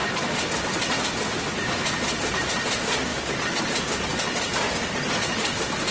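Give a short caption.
Long freight train of oil tank wagons rolling past: a steady rumble with wheels clacking over rail joints. It continues unbroken as the passenger coaches and brake van at the tail go by.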